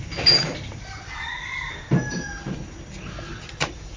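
A rooster crowing, one call of a little under a second about a second in, followed by a shorter call. A sharp click near the end from a metal spoon scraping the inside of a sprouted toddy palm seed's shell.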